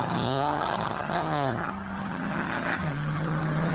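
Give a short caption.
Sports car accelerating hard past on the road.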